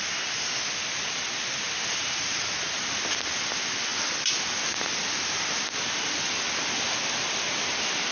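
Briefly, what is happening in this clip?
Steady rain falling on the forest foliage: an even hiss.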